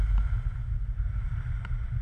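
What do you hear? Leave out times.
Wind buffeting an action camera's microphone as a skier moves downhill, a steady low rumble, with the hiss and scrape of skis sliding on groomed snow.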